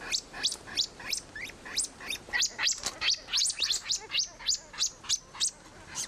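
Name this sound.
animal calls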